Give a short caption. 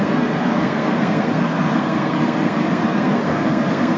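Inside a Montreal Metro Azur rubber-tyred train car running through the tunnel between stations: a steady, even rumble and hum, with a few faint clicks now and then.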